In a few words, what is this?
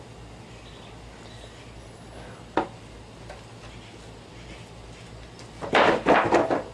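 knocks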